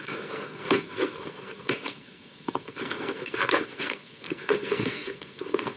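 Tape being cut and peeled off the sealed flap of a cardboard box: irregular scratching and tearing with a few sharp clicks and taps against the card.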